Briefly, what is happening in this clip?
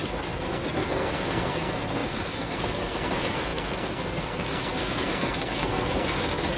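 Steady heavy rain together with the continuous rumble and wet-road hiss of a moving vehicle, swelling and easing slightly a few times.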